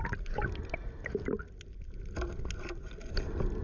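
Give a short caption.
Water sloshing and gurgling against a camera underwater, with scattered sharp clicks and knocks.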